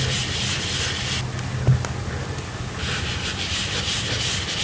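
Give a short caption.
Blending brush rubbed and swirled over cardstock, a faint soft bristle scrubbing in two spells.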